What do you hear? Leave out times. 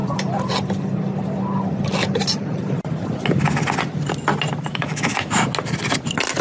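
Woodworking hand tools on hardwood: light knocks and taps as boards and marking tools are handled.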